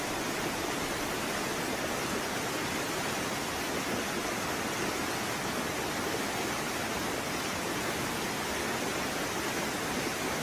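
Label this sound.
noise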